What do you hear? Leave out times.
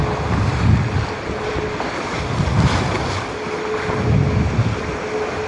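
Wind buffeting the microphone and water rushing and splashing past the hulls of a sport catamaran sailing at full speed through choppy waves.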